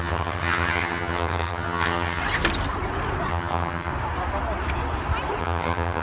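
RC rock crawler knocking against boulders, with a few sharp clicks and one louder knock about two seconds in, over steady outdoor noise and people's voices.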